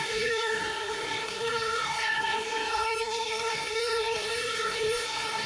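Milwaukee M18 FUEL brushless cordless trim router running at speed with a steady high whine while trimming the edge of a board.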